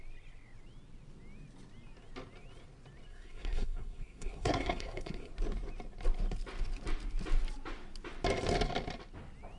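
Eggs being washed by hand in water in a metal basin: water sloshing and splashing, with the eggs clicking against each other and the bowl, loudest about four and a half and eight and a half seconds in.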